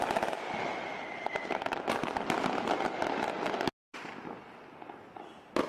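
Aerial fireworks: a dense barrage of shells bursting with continuous crackling and bangs. The sound cuts out completely for a moment after about four seconds, comes back quieter, and then a sharp loud burst comes near the end.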